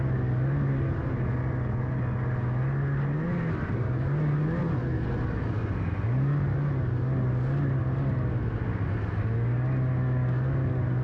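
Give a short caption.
Snowmobile engine running steadily under way, its note holding at a fairly even pitch with brief rises and dips in revs a few times.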